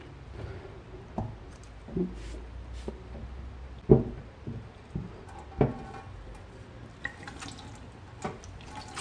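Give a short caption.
A damp rag wiping wet acrylic brown wash off a painted armour plate held over a stainless steel sink: soft rubbing strokes and wet sounds in the sink, with a few light knocks.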